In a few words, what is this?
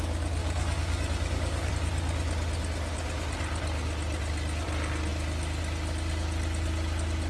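aircraft engine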